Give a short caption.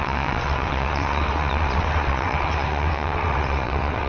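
Distant Boeing C-17 Globemaster III taxiing, its four turbofan engines running at low power.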